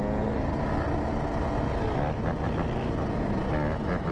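Dirt bike engines running close by, the nearest on the camera bike itself. The revs dip and climb back a couple of times.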